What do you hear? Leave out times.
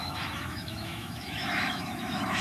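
Black Horse Viper XL RC jet's 100 mm WeMoTec Midi Evo electric ducted fan running at high power, drawing about 119 amps: a continuous high-pitched whine and air rush.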